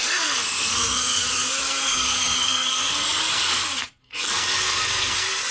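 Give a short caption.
Bosch cordless drill spinning a wire brush against a Volvo 940's rear wheel hub face, scrubbing off rust to leave a smooth surface for the brake disc.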